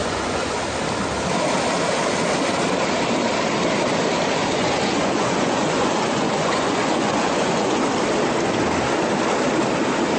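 Shallow rocky river running over small rapids: a steady rush of water.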